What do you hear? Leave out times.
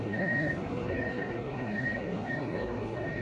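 Wheel loader's reverse alarm beeping at a steady high pitch in a regular on-off rhythm, the sign that the machine is backing up. Under it runs a steady wash of surf and the loader's engine.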